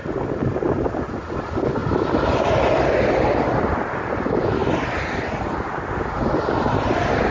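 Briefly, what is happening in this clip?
Wind rushing over the microphone of a camera on a moving bicycle, with uneven gusts.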